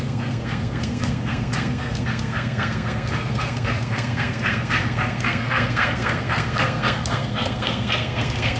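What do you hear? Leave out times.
MTH O gauge Baltimore & Ohio Y6b 2-8-8-2 model steam locomotive running, its Proto-Sound 3 sound system giving a rapid, steady steam chuff over a constant motor hum and the rumble and clatter of wheels on three-rail track.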